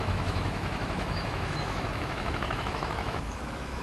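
Steady outdoor background noise with a low rumble and no distinct event. It turns a little quieter and duller over the last second.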